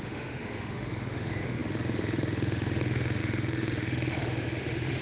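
Motorbike engine running close by with a fast, even pulse, growing louder toward the middle and easing slightly near the end.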